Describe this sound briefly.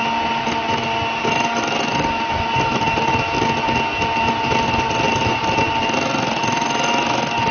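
Electric hand mixer running steadily, its beaters whipping mascarpone and cream in a glass bowl, with a steady motor whine.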